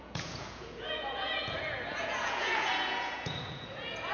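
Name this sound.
whistle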